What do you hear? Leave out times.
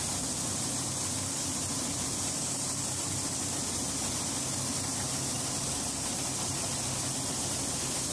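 Glass bottle washing machine running: a steady hiss of water spraying inside the washer over a low, even motor hum.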